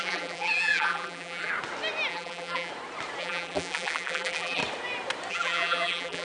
대한민국 서울특별시 서초동 서울교육대학교 - SNUE playground, kids playing soccer
SNUE playground, kids playing soccer, nice reflection
서울교육대학교, 아이들 축구
서초구, 서울, 대한민국, 4 September 2019, ~15:00